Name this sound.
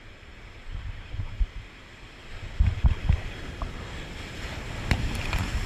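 ocean waves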